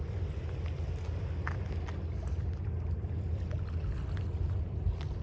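Wind noise on the microphone at a river shore, a steady low rumble, with small waves lapping and faint scattered ticks of water.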